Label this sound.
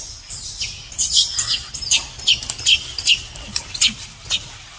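animal calls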